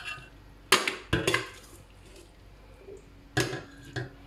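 Metal spoon knocking against steel cookware while chicken and mixed vegetables are spooned onto rice in a stainless steel pot. A couple of sharp clinks come about half a second in, and three more near the end.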